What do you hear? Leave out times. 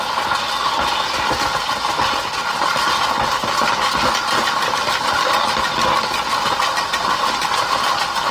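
A plastic toy ice cream cake maker being hand-cranked steadily: a continuous churning rattle with many small irregular clicks from the turning mechanism.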